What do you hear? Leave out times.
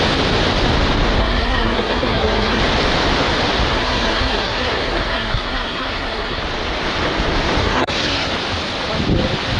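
Sea surf washing and breaking against the rocks of a stone breakwater, a steady rush, mixed with wind noise on the microphone.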